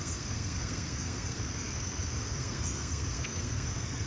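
Outdoor ambience of insects: a steady high drone with faint regular ticks, a few short bird chirps, all over a steady low rumble.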